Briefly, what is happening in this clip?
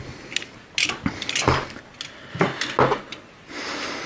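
Small clicks and scrapes of a razor blade working at the edge of a CPU's metal heat spreader, cutting the sealant beneath it, with handling taps from the chip. The clicks come scattered.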